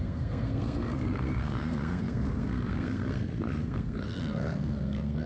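Several motocross dirt bikes' engines running and revving on the track, their pitches rising and falling as the riders work the throttle over jumps.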